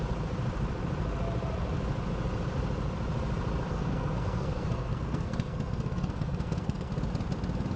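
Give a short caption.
Go-kart running steadily around a track, heard from the driver's seat: a continuous motor drone over a heavy low rumble, with no marked revving or stops.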